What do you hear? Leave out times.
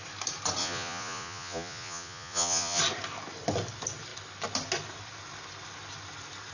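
Chicken pieces sizzling in a metal kadai as they are stirred with a perforated metal spoon, which clinks and scrapes against the pan at irregular moments.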